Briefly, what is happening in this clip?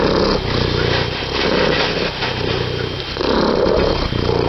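Domestic cat purring, swelling and easing in a regular rhythm.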